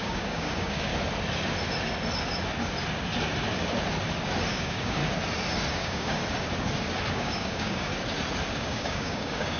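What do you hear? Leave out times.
Freight cars of a Norfolk Southern train rolling past over a steel trestle: a steady rumble and clatter of steel wheels on the rails, with brief faint wheel squeals now and then.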